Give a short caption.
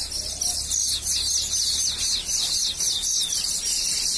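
Small birds chirping and twittering, a dense, continuous chorus of quick high notes.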